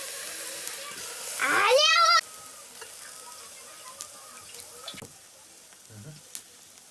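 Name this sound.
frying food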